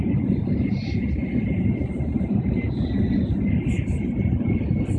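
Tokaido Shinkansen train running at speed, heard inside the passenger cabin: a steady low rumble with a faint thin whine above it.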